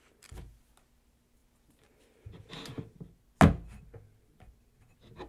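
Soft paper and cardboard handling sounds, with one sharp thunk a little under three and a half seconds in as a square of cardboard is pressed down over a water-filled glass mug on a tabletop. A smaller knock follows near the end.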